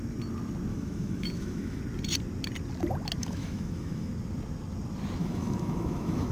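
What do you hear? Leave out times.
A small kayak anchor and its rope being handled and lowered over the side of a plastic kayak.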